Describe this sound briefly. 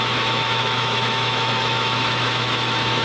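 Metal lathe running under power, its tool taking a steady cut along a turned shaft: an even machine hum with a thin high whine from the drive.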